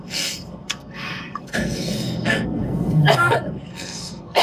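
Short, breathy gasps and hard breaths through the mouth against the burn of ghost-pepper snacks, with two brief voiced sounds, one about three seconds in and one near the end.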